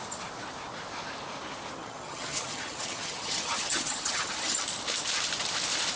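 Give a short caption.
A pit bull and a husky playing rough: scuffling and rustling through grass and leafy plants, with short dog vocal sounds.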